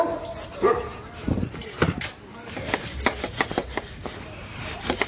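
A stiff brush scrubbing the dirty frame and plastics of a Honda CR85 dirt bike in quick rasping strokes, which begin about halfway through.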